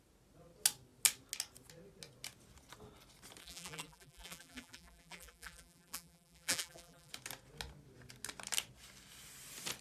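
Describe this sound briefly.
Sealed iPhone 12 Pro box being opened by hand: its paper tear strips are pulled off, with the box rubbing and tapping as it is turned over. It comes through as irregular crinkling, crackles and sharp ticks.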